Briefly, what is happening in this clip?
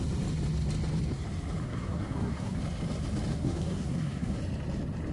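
Car driving on a wet dirt road, heard from inside the cabin: a steady low rumble of engine and tyres.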